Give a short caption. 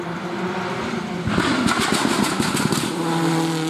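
Racing car engines at high revs, in two passes.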